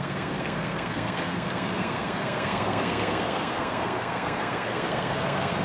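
Steady city street noise: a low hum of traffic with an even hiss, the kind heard from a wet downtown street.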